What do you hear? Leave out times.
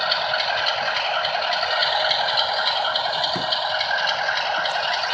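Model BNSF diesel locomotive running slowly along the layout's track: a steady rattling, scraping whir.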